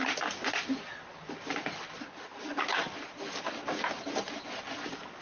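A microfiber towel rubbing and scrubbing by hand over the painted metal and wiring harness of a car's engine bay, in irregular strokes with occasional light knocks as the harness and its plastic connectors are jostled. The loudest scrub comes about three seconds in.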